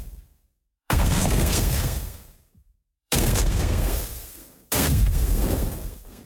Fire Magic Impact
ignite, rpg, flame, wizard, burning, impact, fire, magic, gameaudio, mage